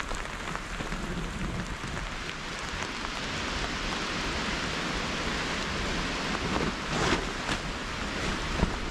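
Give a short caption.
Steady rain falling through the forest.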